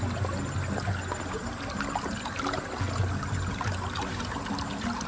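Shallow river water trickling steadily, with many small light splashes.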